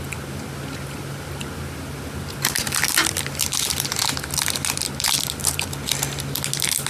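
A faint steady room hum, then from about two and a half seconds in a plastic food wrapper crinkling and tearing as it is opened by hand.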